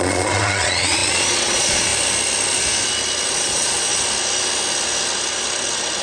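Hitachi C10FSH 260 mm slide compound miter saw switched on: its motor whine rises in pitch as the blade spins up over about a second, then runs steadily at speed.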